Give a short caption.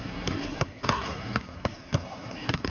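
Several basketballs bouncing on a hardwood court as players dribble, the bounces sharp, irregular and overlapping, with people's voices talking at times.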